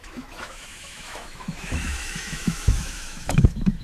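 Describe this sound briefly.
Water splashing and sloshing in uneven spells as hands paddle an inflatable vinyl raft.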